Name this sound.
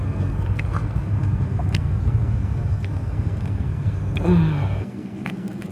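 eating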